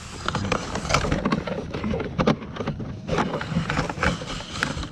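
Electrical cords being pulled and shifted by hand close to the microphone: irregular scrapes, knocks and rustling over a low handling rumble.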